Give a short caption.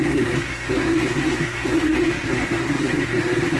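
A steady mechanical hum with a few fixed tones, the strongest low and droning, dipping briefly now and then.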